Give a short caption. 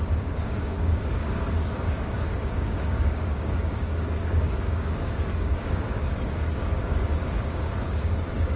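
Interior sound of a 2001 Orion V transit bus on the move: its Detroit Diesel Series 50 EGR inline-four diesel and Allison B500R6 automatic transmission running steadily with a low rumble.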